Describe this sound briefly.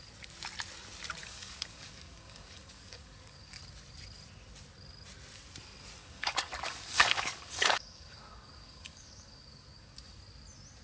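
A steady high-pitched insect call runs on throughout, broken by several short bursts of rustling grass and handling noise.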